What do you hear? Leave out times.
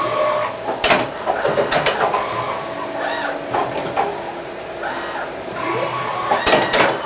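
3-spindle PORTACENTER CNC machining center running through its moves.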